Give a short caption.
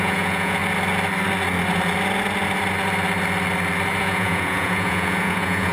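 Quadcopter's electric brushless motors and propellers running in flight, a steady multi-tone buzz heard close up from a camera on the airframe.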